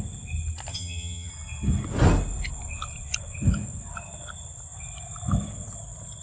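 Forest ambience: a steady high-pitched insect drone with scattered short chirps and clicks over it, and a few dull low thumps about every one to two seconds, with one sharp louder sweep about two seconds in.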